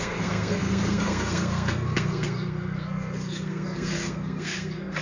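A stiff bristle brush scraped in short strokes, making a run of scratchy swishes that starts about two seconds in, over a steady low hum.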